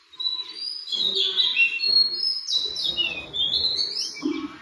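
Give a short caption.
Small birds chirping and twittering in quick, overlapping calls with rapid rises and falls in pitch.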